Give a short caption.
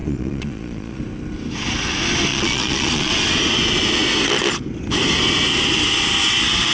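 Cordless drill driving a hole saw through an RV's sidewall.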